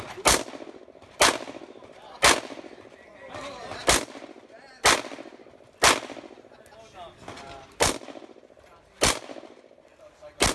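Nine single pistol shots from a 9mm Glock 19, roughly a second apart, with slightly longer gaps after the third, sixth and seventh shots.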